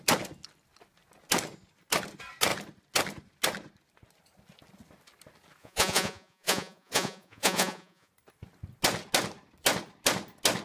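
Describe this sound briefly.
Gunshots from a competition long gun fired in rapid strings of several shots each, with short pauses between strings as the shooter moves between positions.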